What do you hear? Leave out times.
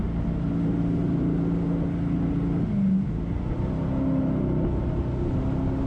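Jet boat engine running hard through whitewater rapids.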